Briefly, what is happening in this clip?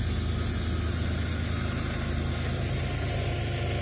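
Freight train of tank cars rolling past with a thin, steady wheel squeal over the rails, under the low running of a mid-train diesel locomotive (distributed power unit) going by.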